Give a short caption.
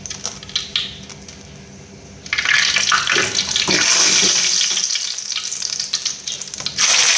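Fish frying in hot oil in a pan.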